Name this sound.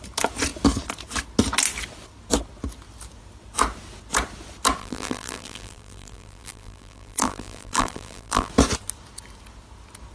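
slime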